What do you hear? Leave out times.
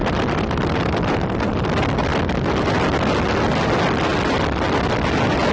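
Wind buffeting the microphone at the open window of a moving car, a steady rushing noise with the car's road noise underneath.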